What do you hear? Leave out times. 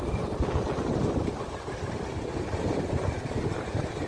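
Train of coaches rolling past behind a small Deutz diesel shunting locomotive, with a steady rumble and occasional knocks from the wheels.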